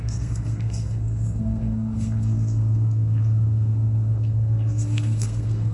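A steady low hum, with a few faint soft ticks and rustles above it.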